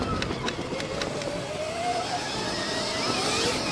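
Electric dirt bike riding on a motocross track: a faint motor whine rises in pitch as the bike accelerates, twice, over a steady rushing noise.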